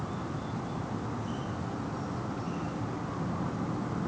Soundscapes > Urban
Air North 737 take-off
Air North flight 702 to Edmonton and Calgary takes off from the north end of the runway at Erik Nielsen International Airport in Whitehorse, Yukon, around 7:00 a.m. on Sunday, August 17, 2025. The sound of commercial jets taking off from the airport is a very common sound in the Whitehorse valley; it can vary considerably depending on the weather and time of year. Gratuitous squirrel at the end. Recorded on a ZoomH2n in 150-degree stereo mode, at a Riverdale location approximately 1.5 kilometers east of the runway’s south end.